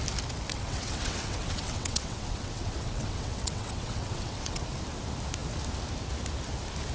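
Wood campfire crackling with scattered sharp pops, with squirrel meat sizzling on a fire-heated stone.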